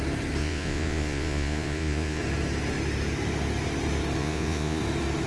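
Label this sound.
truck engine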